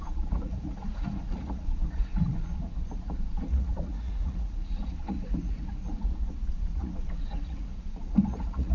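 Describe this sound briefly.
Wind buffeting the microphone over water sloshing against a drifting boat's hull, a steady low rumble that swells in patches.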